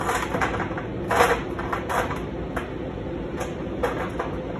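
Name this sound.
metal handling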